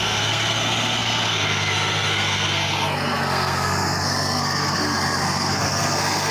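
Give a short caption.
Diesel farm tractor engine running steadily under load, towing a tillage implement through soil.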